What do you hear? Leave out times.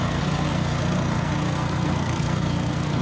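Engine running steadily at a constant speed, slowly growing quieter.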